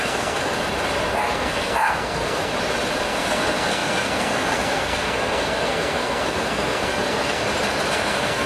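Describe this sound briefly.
Freight cars of a long freight train rolling past, with a steady, loud noise of steel wheels on the rails.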